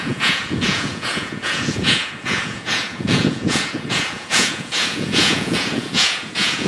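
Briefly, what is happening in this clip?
Steam locomotive working a loaded coal train.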